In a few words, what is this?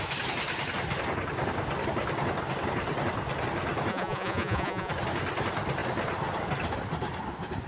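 train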